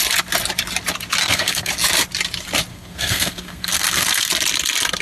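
Plastic wrapper of a Pokémon card promo pack being torn open and crinkled by hand, a run of uneven rustles and tears.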